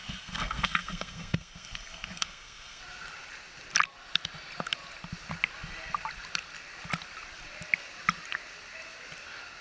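Sea water sloshing and lapping around a camera held at the surface, with irregular splashes, sharp clicks and low knocks as small waves hit the housing.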